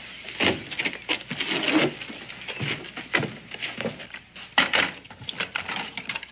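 Irregular knocks and clatter of people moving about on a wooden floor, with the clink of crockery plates being set down on a wooden table in the second half.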